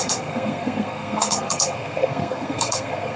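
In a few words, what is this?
computer mouse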